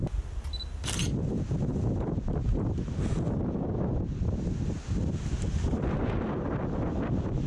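Wind rumbling on the microphone throughout, with a phone camera's shutter click about half a second in.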